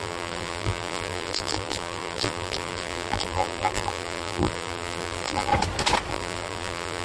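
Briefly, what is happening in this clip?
Wooden jigsaw puzzle pieces clicking and tapping against the tabletop and against each other as they are picked up and set down. The clicks come sharp and irregular, in small clusters.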